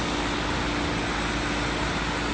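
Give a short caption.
Heat pump outdoor unit running in defrost mode: a steady hum with a broad rushing hiss over it, unchanging throughout.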